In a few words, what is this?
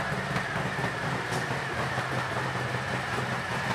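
motorcycle engine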